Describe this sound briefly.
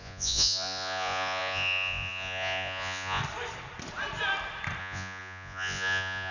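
Volleyball rally in a gym: a series of sharp smacks as the ball is hit back and forth.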